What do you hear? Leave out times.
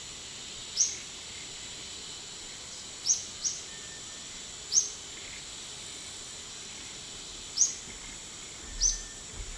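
Forest ambience.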